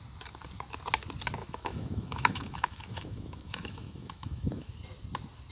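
Slime being stirred by hand in a plastic bowl as borax begins to set it: a run of irregular clicks and taps, with a couple of low thumps around two seconds and four and a half seconds in.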